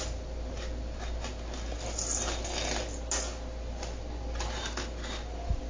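Silver anklet chains and bangles being set down on a stone countertop: a few faint, light metallic clinks and chain rattles.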